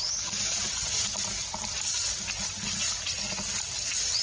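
Outdoor ambience: a steady low hum and background noise with scattered small clicks, and two short, high rising chirps, one near the start and one near the end.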